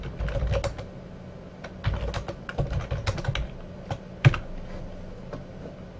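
Computer keyboard typing: quick runs of keystrokes, then a single louder keystroke about four and a half seconds in as the command is entered, after which the typing stops.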